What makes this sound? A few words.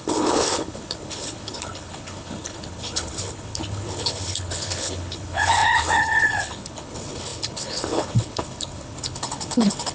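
rooster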